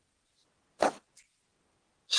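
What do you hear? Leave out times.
Mostly silence on a video call, broken by three brief noises.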